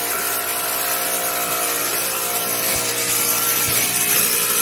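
Hantop portable electric goat milking machine running steadily: a continuous motor hum with hiss from its vacuum pump as it draws milk through the line.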